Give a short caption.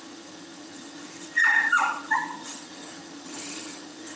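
Shih Tzu puppy whimpering and whining in short high cries that fall in pitch.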